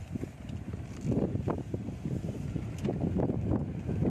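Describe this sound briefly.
Wind buffeting the microphone while filming from a moving car: an irregular low rumble of gusts mixed with the car's road noise.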